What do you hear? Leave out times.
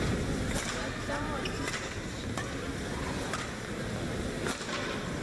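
A long badminton rally.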